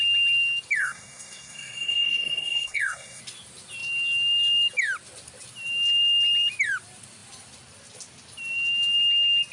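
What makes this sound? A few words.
iora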